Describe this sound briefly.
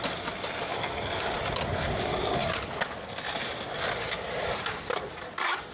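Skateboard wheels rolling on concrete, with several sharp clacks of the board popping and landing and its trucks hitting concrete ledges.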